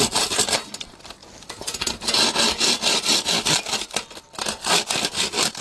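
Hacksaw cutting a bamboo pole on a beehive frame, in quick back-and-forth strokes. The strokes ease off between about one and two seconds in, then come fast and strong again.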